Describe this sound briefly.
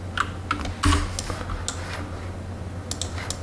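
Computer keyboard keys and mouse buttons clicking at irregular intervals as commands are entered.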